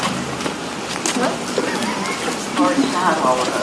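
Low, scattered talk from people near the microphone, with a few hard footsteps as people step up onto the stage; a higher voice speaks briefly about three seconds in.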